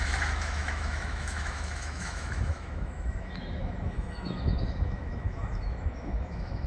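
Railway station platform ambience. A steady low hum changes about two and a half seconds in to gusty wind buffeting the microphone, with a few faint high chirps.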